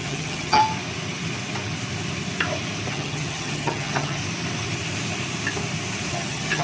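A wooden spatula stirring and knocking against a nonstick wok while ground spice paste is fried. There are about half a dozen light knocks and clinks over a steady background noise; the sharpest, with a short ring, comes about half a second in.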